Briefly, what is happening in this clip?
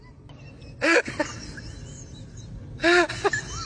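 A person's high-pitched voice.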